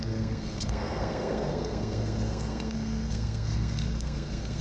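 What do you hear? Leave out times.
Footsteps of slide sandals on a muddy creek bank over a steady low hum and a faint, steady high insect drone.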